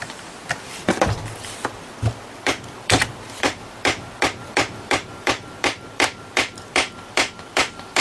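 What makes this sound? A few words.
hammer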